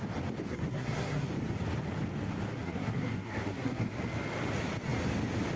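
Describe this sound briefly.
River rapids rushing steadily, with wind buffeting the microphone.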